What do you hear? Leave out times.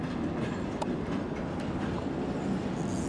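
TEM2UM shunting diesel locomotive running as it moves slowly through the yard with a string of freight wagons: a steady diesel rumble, with wheels squealing on the rails and sharp clicks from wheels over rail joints.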